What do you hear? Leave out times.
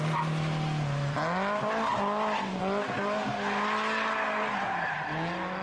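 BMW E30 318iS's 1.8-litre four-cylinder engine revving hard as the car slides through a hairpin, with tyre squeal.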